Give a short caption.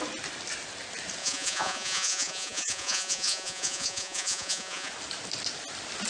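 Scattered light clicks and rustling of a congregation passing communion trays, small cups clicking against the trays, with a few sharper clicks among them.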